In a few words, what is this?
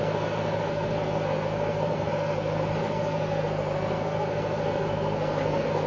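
backhoe loader engine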